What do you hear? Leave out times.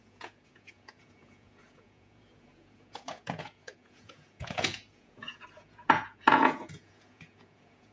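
Scattered light knocks and clatters of ingredient packets and containers being handled and set down on a kitchen countertop.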